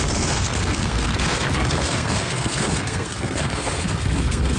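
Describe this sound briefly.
Heavy wind buffeting on the microphone of a TVS Apache RTR 4V motorcycle ridden at highway speed and gaining speed, the motorcycle's running mixed in beneath.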